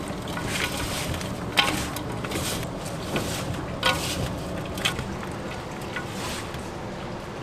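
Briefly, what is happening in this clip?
Julienned radish being tossed and squeezed by a gloved hand with chili flakes in a stainless steel bowl: irregular wet rustling and squishing, with a low steady hum underneath.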